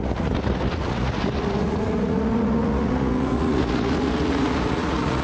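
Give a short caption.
Kawasaki Ninja ZX-10R's inline-four engine under steady, heavy wind rush at highway speed, heard from the rider's seat.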